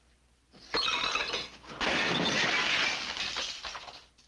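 Dishes smashing and shattering: one crash about a second in, then a louder crash of breaking crockery a second later that clatters and dies away.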